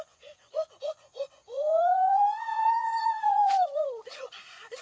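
A man's high-pitched vocal exclamations of excitement: a quick run of short yelps, then one long drawn-out 'oooh' that rises and falls and ends in a downward slide.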